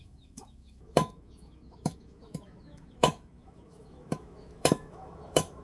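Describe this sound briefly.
Machete chopping on a wooden log.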